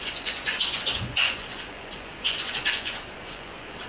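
Typing on a computer keyboard: short runs of quick, irregular key clicks with brief pauses between them, the loudest keystroke about one and a half seconds in.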